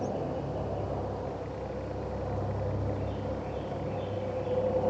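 Wild turkey gobbler in full strut, spitting and drumming with a low hum, against steady field ambience with a few faint bird chirps about halfway through.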